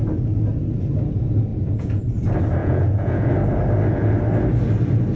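Vintage electric tram running along street track, heard from inside the car: a steady low rumble of wheels on rail with a few faint clicks, growing fuller about halfway through.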